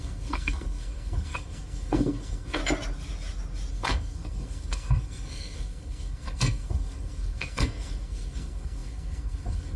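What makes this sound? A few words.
kitchen utensils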